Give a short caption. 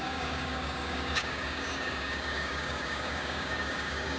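Workshop machinery running steadily, a continuous hum with a high whine, as in cylinder-sleeve production.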